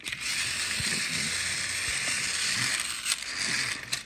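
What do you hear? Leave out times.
Tomy Emily battery toy train's small electric motor and plastic gears whirring steadily as it runs along plastic track.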